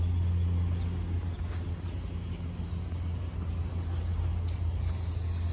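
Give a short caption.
Steady low hum of a motor vehicle engine running nearby, over outdoor background noise.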